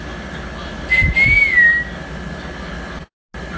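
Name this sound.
whistling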